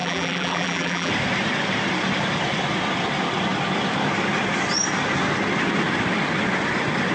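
Steady diesel idling hum with no change in level. A brief high-pitched chirp comes about five seconds in.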